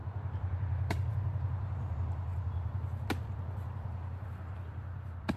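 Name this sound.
axe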